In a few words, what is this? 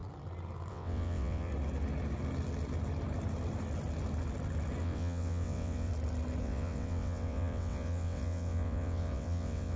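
drag car engine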